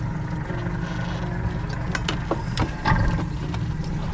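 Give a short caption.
Boat engine running steadily at low speed.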